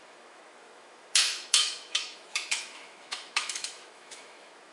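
Click-type torque wrench with a ratchet head working on the main bearing cap stud nuts, in the step up to 80 ft-lb. A run of sharp, irregularly spaced metallic clicks starts about one and a half seconds in.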